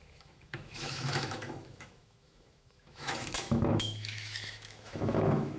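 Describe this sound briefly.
Handling noise as a measuring tape is stretched between the tips of carbon-fibre wind-generator blades lying on a wooden table: rubbing and knocking against the tabletop in several separate bouts, with a few sharp clicks.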